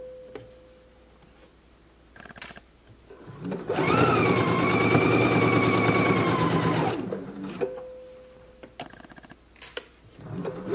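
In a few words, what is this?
sewing machine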